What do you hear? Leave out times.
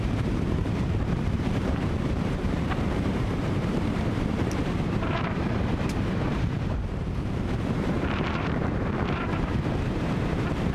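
Wind rushing over the microphone of a hang glider's wing-mounted camera in flight, mixed with the buzz of a piece of the glider's sail vibrating near the camera. A higher buzz rises over the steady rush several times.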